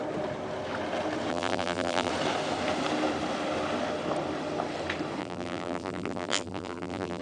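Motorboat engine running steadily, with wind and water noise on the boat, and a couple of short sharp knocks near the end.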